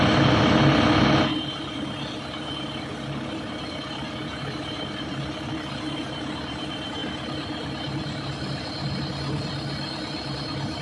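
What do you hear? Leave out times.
Heavy truck engine running steadily on a dirt road.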